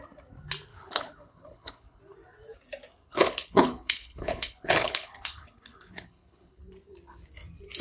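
Labrador puppy eating rice from a steel bowl: irregular clicks and clatters of mouth and teeth against the metal, with louder bursts of eating about two and a half to four and a half seconds in and again near the end.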